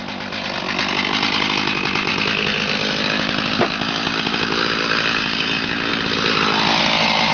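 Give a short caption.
Stihl chainsaw cutting through a pine log, fitted with a cheap generic chain that the owner found cut poorly and made him work hard.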